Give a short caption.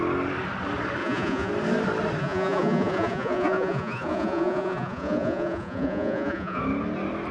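A car drifting in tight circles: its engine revs up again and again in quick surges while the spinning tyres squeal.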